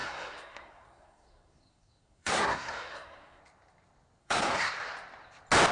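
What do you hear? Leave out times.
AR-15 rifle in .223/5.56 fired semi-automatically.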